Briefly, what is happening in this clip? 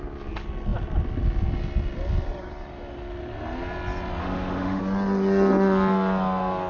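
Radio-controlled model airplane engine with propeller, buzzing steadily.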